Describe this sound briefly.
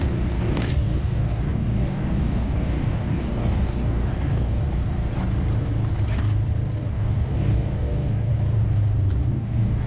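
Polaris RZR side-by-side engine running steadily while driving, a constant drone over a deep rumble, with a few sharp clicks along the way.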